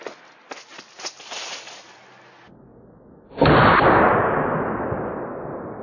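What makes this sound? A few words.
rifle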